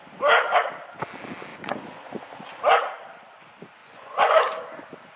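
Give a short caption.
Small terrier barking at a stuffed bear during a bear-dog test.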